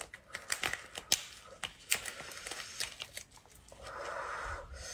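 Cooked lobster shell being broken apart by gloved hands: a quick run of sharp cracks and crackles, then a softer, denser tearing and scraping sound about four seconds in as the shell is pulled open.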